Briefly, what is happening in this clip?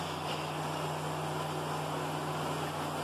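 Baker 3665D bandsaw mill running steadily under load: its 65 hp diesel engine drives the band blade as the saw head cuts along a log.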